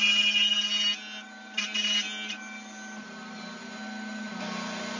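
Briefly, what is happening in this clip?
Table saw running with a steady hum while thin wooden staves are pushed through the blade, the cutting noise coming and going in irregular rasps.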